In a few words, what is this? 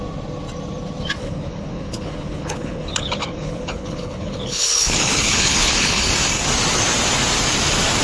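angle grinder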